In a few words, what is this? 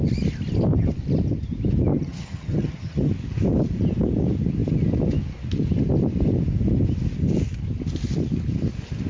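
outdoor ambience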